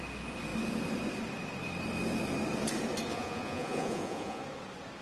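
A light-rail (LRT) train passing close by: a low rumble builds, peaks about halfway, then fades, with a steady high whine in its first half.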